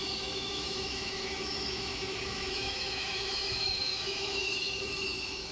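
Freight train of tank wagons rolling past on the adjacent track, its wheels squealing in several high steady tones over a rumble; it fades away near the end as the last wagons pass.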